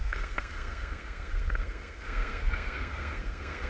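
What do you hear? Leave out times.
Wind buffeting a GoPro's microphone during a downhill ski run, a constant low rumble, over the steady hiss and scrape of skis on packed snow.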